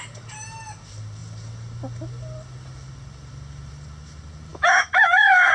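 Rooster crowing loudly, starting near the end, after a few soft clucks from hens.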